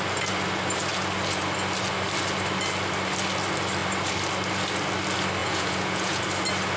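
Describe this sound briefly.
A steady low hum over an even hiss, with faint scattered clicks and squishes of fingers working a moist mix of chopped onion, curry leaves and spices on a plate.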